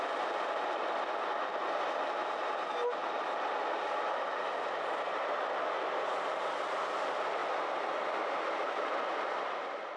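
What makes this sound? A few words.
freight train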